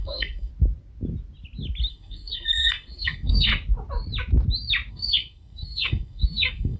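A young chicken, a cockerel chick, calling again and again in short, loud peeps that each slide downward in pitch, about two a second, the distress calls of a chick being handled. Low thumps and wing flaps come from the bird struggling in the hands.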